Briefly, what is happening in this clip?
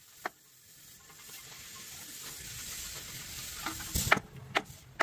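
Workshop sounds of hand work on diesel engine parts: many short clinks and knocks of tools and parts being handled, with a stretch of hissing noise. The background changes abruptly several times.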